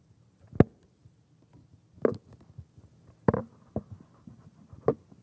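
Handling noise from a handheld microphone: five separate knocks and thumps as it is lowered and set down on a wooden lectern, the sharpest about a second in.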